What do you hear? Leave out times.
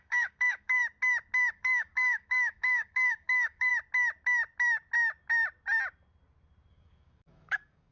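Female green junglefowl calling.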